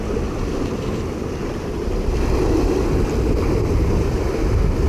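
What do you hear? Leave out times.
Ocean surf washing steadily over a rocky shore, with wind buffeting the microphone.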